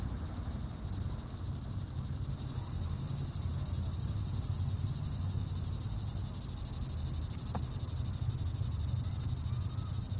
Rte d'Aix, Chindrieux, France - cigale
Cigale dans un pommier au sommet de la côte de groisin, il fait 32° circulation sur la RD991, quelques voix de la plage de Chatillon au loin. Zoomh4npro niveau préampli 100.